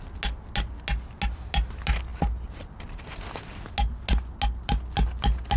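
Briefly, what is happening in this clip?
A hammer driving a tent peg into the ground to pin down the tent's skirt. Two strikes.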